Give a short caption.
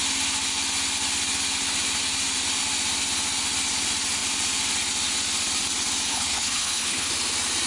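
Large sawmill band saw running steadily, its blade cutting lengthwise through small teak logs.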